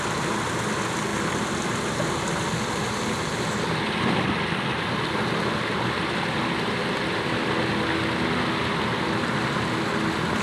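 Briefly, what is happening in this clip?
Steady rushing and splashing of a plaza fountain's water, mixed with a low hum of city traffic.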